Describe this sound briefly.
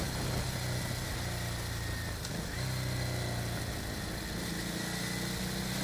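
Motorcycle engine running while riding, with road and wind noise.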